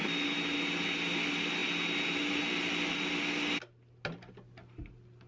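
Electric blender running at full speed, mixing a load of food. It stops abruptly about three and a half seconds in, and a few faint knocks follow.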